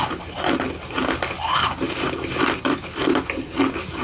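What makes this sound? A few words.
chewing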